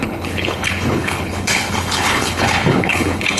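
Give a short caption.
Close-miked eating of braised noodles: wet chewing and lip smacks, with wooden chopsticks now and then clicking against a porcelain bowl. Many short clicks follow one another unevenly, a few louder than the rest.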